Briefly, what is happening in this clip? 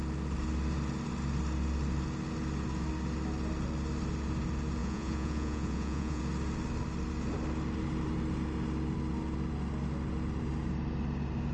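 Gehl skid-steer loader's engine running steadily at an even speed, a constant low hum.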